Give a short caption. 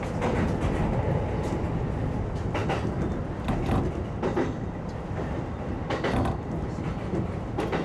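JR Nambu Line electric commuter train running along the track, heard from the front car: a steady rumble with irregular clicks as the wheels pass over rail joints.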